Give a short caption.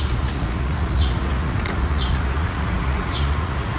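A cat crunching dry kibble, with sharp irregular crunches and clicks of teeth on the hard pieces and the plastic tray.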